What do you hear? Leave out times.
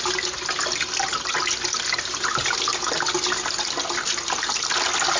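Cold water from a kitchen tap running and splashing over leafy greens in a strainer in the sink as they are rinsed and rubbed clean.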